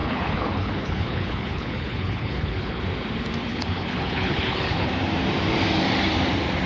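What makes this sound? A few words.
traffic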